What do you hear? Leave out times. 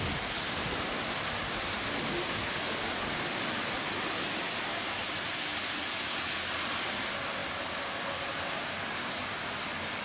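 Ceccato Hydrus Tech rollover car wash working over a van.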